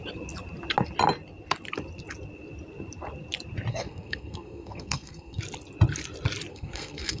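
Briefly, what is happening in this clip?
A person chewing and eating puti fish curry with rice close to the microphone.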